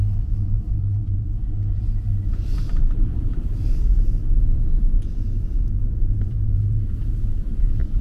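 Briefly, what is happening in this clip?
Steady low rumble inside a Sigma Diamond gondola cabin travelling along the haul rope between towers, with faint clicks now and then.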